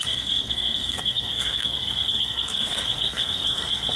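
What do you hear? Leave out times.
Night chorus of crickets and frogs: a steady, continuous high pulsing trill throughout.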